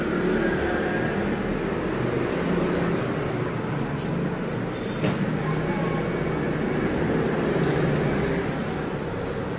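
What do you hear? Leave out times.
Steady low rumbling background noise.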